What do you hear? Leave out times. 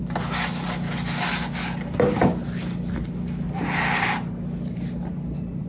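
Hands rubbing and dragging a ball of bread dough over a floured granite countertop while shaping it.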